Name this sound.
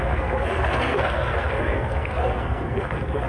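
water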